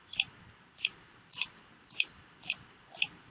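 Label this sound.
computer click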